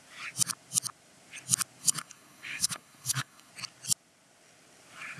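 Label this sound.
clicks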